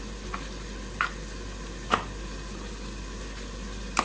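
Plastic ice-cream mold caps being pressed onto filled molds: a few short light plastic clicks, the loudest about two seconds in and near the end, over a faint steady background.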